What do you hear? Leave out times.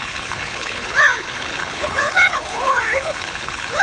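Water splashing and running steadily on a splash pad.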